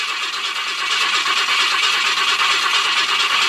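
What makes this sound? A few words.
starter motor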